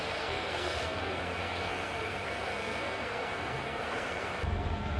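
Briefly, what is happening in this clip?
Fire engine's engine running steadily.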